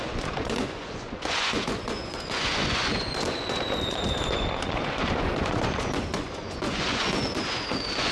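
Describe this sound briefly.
Many fireworks going off at once: a steady run of sharp bangs from firecrackers and rockets, with several whistling rockets whose whistles fall in pitch.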